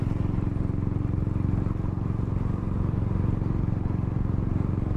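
Royal Enfield Thunderbird 350X's single-cylinder engine running steadily while the motorcycle cruises.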